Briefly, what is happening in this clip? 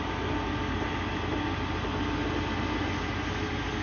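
Metal lathe running steadily while its tool, set in a radius-cutting attachment, cuts the spinning steel workpiece.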